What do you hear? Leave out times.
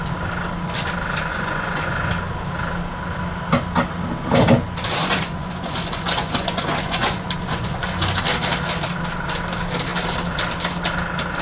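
Kitchen handling sounds: scattered sharp knocks and clatters of things being picked up and set down on a countertop.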